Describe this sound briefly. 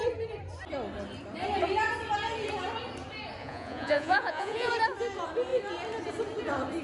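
Young women talking and chatting in a room, several voices overlapping.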